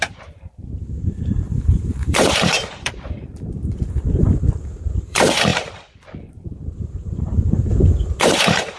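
Scoped AR-style rifle fired three times, single shots about three seconds apart, each a sharp crack with a short echo.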